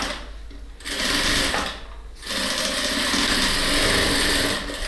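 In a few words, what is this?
sewing machine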